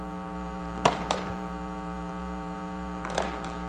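Steady electrical mains hum through the sound system, with a short sharp noise about a second in and a fainter one near the end.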